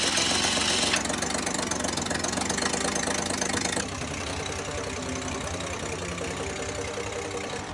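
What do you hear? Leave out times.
Old Ford Falcon's engine running steadily.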